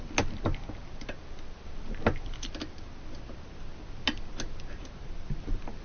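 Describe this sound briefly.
Irregular light metallic clicks and taps of a small tool and brass lamp and gimbal fittings being handled, as a fitting at the lamp's base is worked loose.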